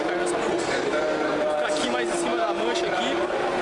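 Overlapping voices of a crowd of football supporters talking and chanting, with a few long held notes among the chatter.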